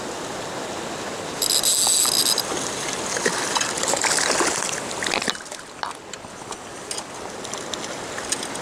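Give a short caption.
Steady rushing noise like flowing water.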